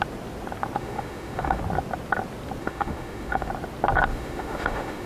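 Scattered sharp clicks and knocks heard underwater, coming thicker about four seconds in, from a speared fish and the diver's gear being handled against the camera.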